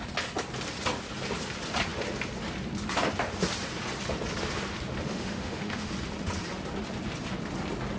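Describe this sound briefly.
Metro train car running: a steady rushing noise with frequent irregular clicks and rattles and a low hum.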